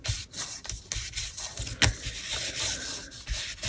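Ink pad rubbed over the raised edges of an embossed cardstock panel: a faint, dry rubbing with small taps as the pad meets the paper, and one sharper tap about two seconds in.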